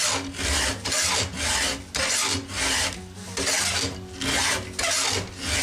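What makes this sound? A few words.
chainsaw file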